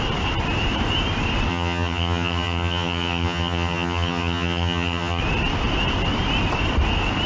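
Chorus of spring peepers calling from a marsh: many overlapping short, rising peeps, several a second, that run on without a break. A single low knock sounds about six and a half seconds in.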